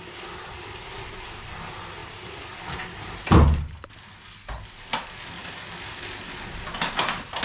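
Bicycle rollers spinning with a steady hum. About three seconds in, a heavy thump as the wobbling rider comes off and puts a foot down. Several sharp clicks and knocks follow near the end.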